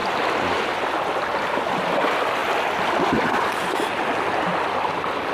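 Small waves of the Curonian Lagoon lapping on a sandy shore: a steady wash of water with a few faint splashes.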